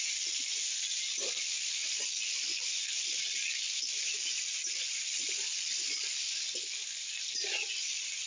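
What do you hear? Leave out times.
Chicken pieces sizzling in hot oil in a wok, with a steady hiss.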